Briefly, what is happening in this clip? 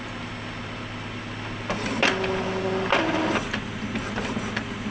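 Epson ET-4800 EcoTank inkjet printer printing a nozzle-check page.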